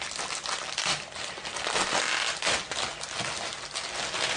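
Packaging being handled and unpacked: irregular crinkling and rustling, with a sharp crackle about a second in and another a little before the three-second mark.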